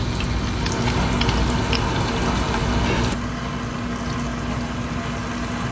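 Faucet water running and splashing into a sink as a small porous brass filter element is rinsed in the stream. The splashing softens a little about halfway through.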